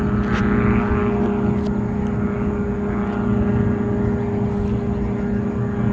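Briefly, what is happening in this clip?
Powered parachute's engine and propeller droning steadily in flight, an even, low hum whose upper tones swell and fade gently.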